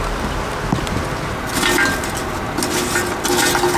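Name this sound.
charcoal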